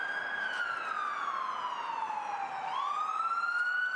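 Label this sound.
siren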